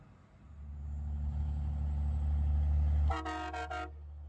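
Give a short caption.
Semi-truck air horns sounding over the rumble of passing trucks.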